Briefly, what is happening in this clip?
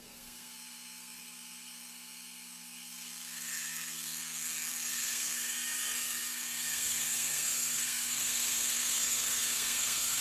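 Rotary tool with a thin cutoff disc spinning.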